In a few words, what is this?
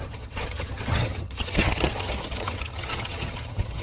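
packaging paper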